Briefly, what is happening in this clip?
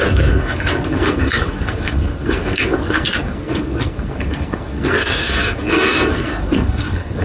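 People chewing and smacking while eating rice and vegetables by hand: a steady run of small wet mouth clicks and squishes.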